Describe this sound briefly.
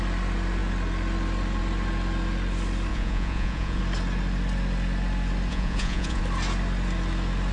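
Mahindra 1626 compact tractor's diesel engine running steadily under the backhoe work.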